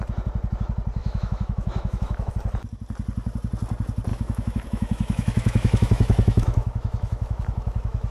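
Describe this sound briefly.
TVS Ronin's single-cylinder engine running under way, its firing pulse steady.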